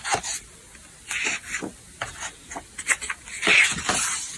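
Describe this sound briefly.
Sketchbook pages being turned and smoothed by hand: several bursts of paper rustling.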